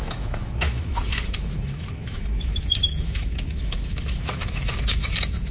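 Scattered light metallic clicks and clinks as a homemade valve-spring compressor tool, a machined angle bolted over the valves, is unscrewed bit by bit from a Lycoming engine's cylinder head to release the valve springs. Beneath them is a steady low hum.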